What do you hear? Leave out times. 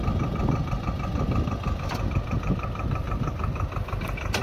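Swaraj 724 XM Orchard tractor's two-cylinder diesel engine running steadily under load while pulling a single-bottom mouldboard plough through the soil.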